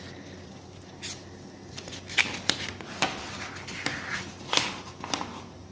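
Paper of a workbook rustling and crackling as it is handled and moved, in a string of short crackles from about a second in until a little after five seconds.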